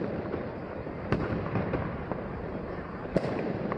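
Fireworks and firecrackers going off all around: a steady crackle of many small pops, broken by two sharper, louder bangs, one about a second in and one past three seconds.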